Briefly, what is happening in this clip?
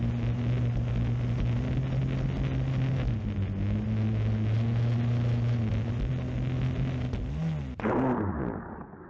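An RC racing boat's air-cooled string-trimmer engine running hard at a steady high pitch, heard from on board.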